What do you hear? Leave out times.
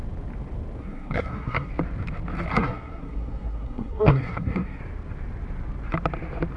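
Wind buffeting the small built-in microphone of a Syma X5HC quadcopter's camera as the drone lies still on the ground, a steady low rumble.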